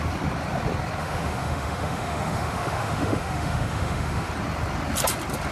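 Large Claas tractor's diesel engine running steadily under load as it tows a stuck lorry out of mud. A single sharp clack is heard about four and a half seconds in.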